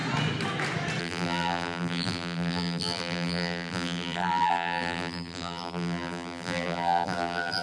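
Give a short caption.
Live basketball play: a ball bouncing on a hardwood court and sneakers squeaking as players run, with players and onlookers shouting.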